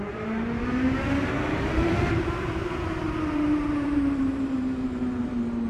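Honda CB600F Hornet's inline-four engine, fitted with an SC-Project aftermarket exhaust, accelerating inside a road tunnel. The engine note climbs for about two and a half seconds, then falls slowly as the rider eases off.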